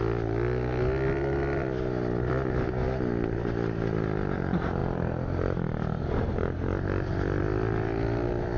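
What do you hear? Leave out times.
Small single-cylinder pit-bike-size motorcycle engine, ridden close up, revving up and dropping back again and again as the bike is pushed round a dirt track.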